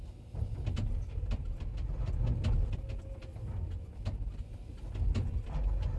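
Komatsu PC210 excavator's diesel engine and hydraulics running under load, heard from inside the cab as a steady low rumble. Scattered clicks and knocks sound over it as the bucket scrapes the sides of a hole in frozen ground.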